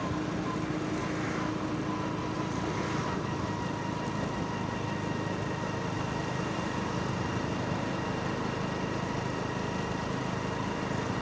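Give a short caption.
A road vehicle's engine and road noise, heard from inside while it drives steadily, with a faint steady whine. A few brief whooshes of passing traffic come and go.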